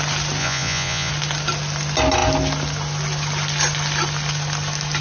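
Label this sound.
frying pan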